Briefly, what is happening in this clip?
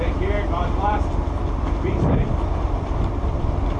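Steady low rumble and wind noise on the open deck of a cargo ship under way.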